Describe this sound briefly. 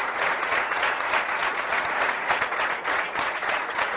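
Large crowd applauding, with dense, steady clapping.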